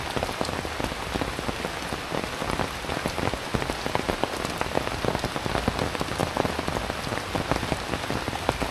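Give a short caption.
Heavy rain falling steadily: an even hiss with a dense patter of close, sharp drop hits.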